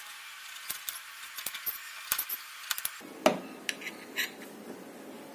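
Miniature knife cutting through raw potato on a small board: a scatter of short crisp clicks and taps, the sharpest about three seconds in.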